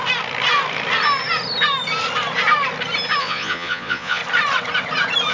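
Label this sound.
gull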